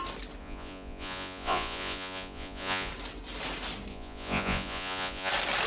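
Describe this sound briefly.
A kitchen knife cutting red peppers held in the hand over an aluminium cooking pot, with scattered sharp clicks and taps as the knife and pepper pieces strike the metal pot.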